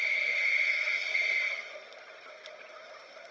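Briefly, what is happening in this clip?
Scuba diver breathing through a regulator underwater.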